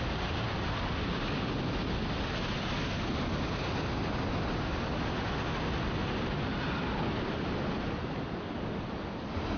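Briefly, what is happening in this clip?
Heavy surf breaking and washing on the shore, with strong wind buffeting the microphone.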